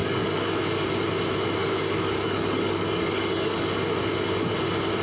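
Steady, unchanging drone with a constant low hum and a steady mid-pitched tone, like a machine running without pause.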